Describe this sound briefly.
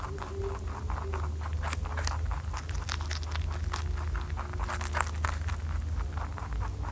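Rabbits chewing and crunching carrot and cabbage leaf close to the microphone: a fast, steady run of small crisp crunches. A steady low hum runs underneath.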